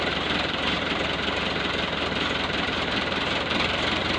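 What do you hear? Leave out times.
Fiat 640 tractor's four-cylinder diesel engine running steadily at low speed.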